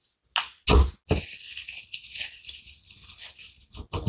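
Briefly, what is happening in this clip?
Pestle grinding and knocking dry granular grains in a mortar. There are about eight uneven crunching knocks.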